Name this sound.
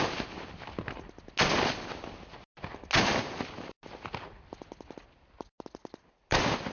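gunfire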